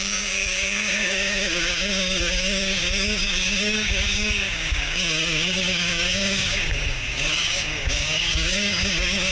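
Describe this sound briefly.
1989 Yamaha YZ125 two-stroke dirt bike engine running hard across a grass track.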